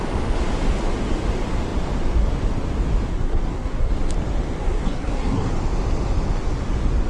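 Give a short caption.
Steady wind buffeting the microphone, with surf washing and breaking below.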